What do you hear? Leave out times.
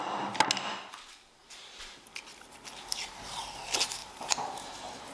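Hand woodworking at the bench.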